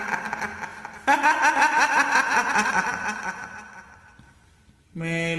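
A kuntilanak ghost-voice effect: a high-pitched woman's cackling laugh in two rapid pulsing bursts, the second starting suddenly about a second in and fading away. It is followed by a droning chanted voice near the end.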